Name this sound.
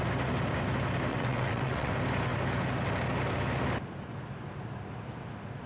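fire engine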